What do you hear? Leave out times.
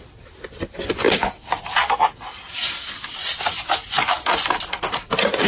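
Hands handling a plastic toy compact over trays of slime: scattered sharp plastic clicks and snaps.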